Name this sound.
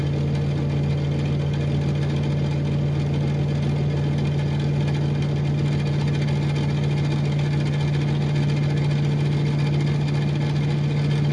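bus engine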